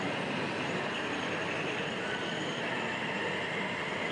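Steady din of a busy indoor exhibition hall, with a faint high whine over it.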